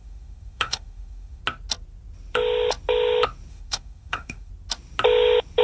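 Phone ringback tone heard through the handset: two double rings, each pair a 'ring-ring' of two short steady tones, about two and a half seconds apart, as an outgoing call rings at the other end. A steady ticking, about one tick a second, runs beneath.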